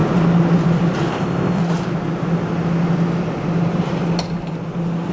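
Steady low mechanical hum with a hiss over it, and one sharp click about four and a half seconds in.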